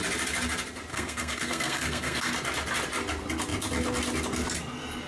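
Sandpaper rubbed quickly back and forth against the rough edge of a drilled hole in an aluminium case, a rapid run of scratchy strokes that eases off about four and a half seconds in.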